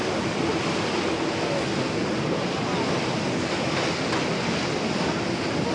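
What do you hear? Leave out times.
Steady wind rushing over the microphone and water washing past the hull, heard from the open deck of a moving boat.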